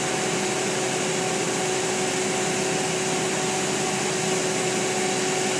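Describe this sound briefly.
Compact horizontal directional drilling rig running steadily: its diesel engine and hydraulics give an even drone with a constant hum at one pitch.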